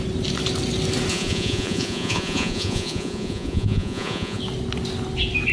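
Fingers scooping lithium grease from a plastic cup and packing it into a CV joint boot on a drive-shaft axle: faint soft squishing and handling, with a light knock about four seconds in and a faint steady hum underneath.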